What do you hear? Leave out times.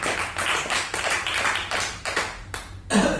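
A small audience applauding.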